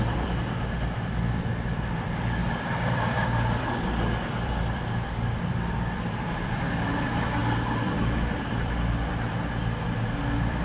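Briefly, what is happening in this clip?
Underfloor diesel engines of two coupled Class 221 Super Voyager diesel-electric trains running at the platform, a steady engine hum.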